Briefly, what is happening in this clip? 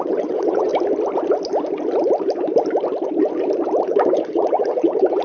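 Aquarium air bubbles bubbling continuously in water, a dense stream of small pops with no pause.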